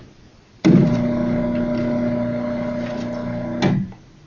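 A steady machine hum with a few held tones, starting abruptly about a second in and cutting off about three seconds later.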